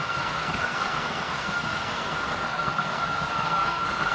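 Travel trailer's electric slide-out motors running steadily as the slide room extends, a steady whine over a mechanical hum.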